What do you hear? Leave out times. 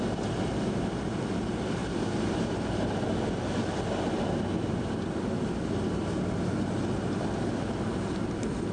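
Steady drone of a car driving, heard from inside the cabin: engine hum with tyre noise rolling over a packed-snow road.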